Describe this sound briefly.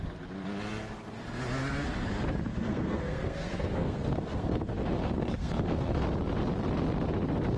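Heavy wind buffeting on the microphone of a dirt bike ridden at speed.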